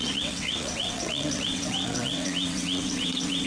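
A bird calling a short chirp over and over at an even pace, about three a second, over a steady low hum.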